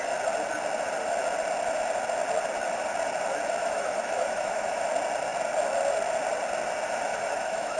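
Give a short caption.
Steady hiss of an amateur radio moonbounce (EME) station's receiver, a narrow band of mid-pitched noise with faint wavering traces in it: the noise floor that a weak station's moon-reflected signal is being dug out of.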